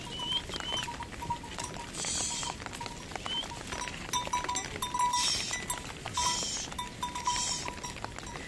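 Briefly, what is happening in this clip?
A flock of sheep and goats on the move, bleating now and then.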